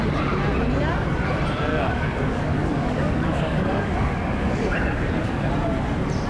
Rue Hector Berlioz, Grenoble, France - Jardin de ville
Par cette belle journée ensoleillée beaucoup de monde dans le jardin de Ville.